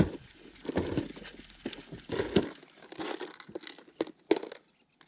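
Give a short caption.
Plastic tackle box and lure packaging being handled: a string of irregular clicks, rattles and crinkles.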